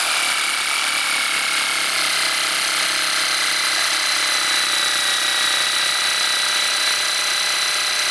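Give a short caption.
Jigsaw cutting a sheet of plexiglass.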